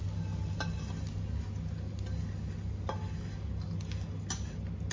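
A steel spatula scraping and tapping against a kadhai as fried, puffed edible gum is pushed out into a steel plate. A few separate clicks and scrapes sound over a steady low hum.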